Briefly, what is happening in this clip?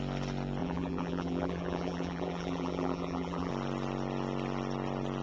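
RE Audio XXX 12-inch subwoofer in a transmission-line enclosure playing a single steady 47 Hz bass tone at very high level. The tone holds constant, with a dense buzz of overtones from the microphone being overdriven.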